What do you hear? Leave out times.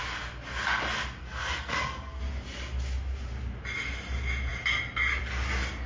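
Hand tool scraping and smoothing damp sand-cement mortar in a series of short strokes while a shower-floor mortar bed is screeded along wooden laths.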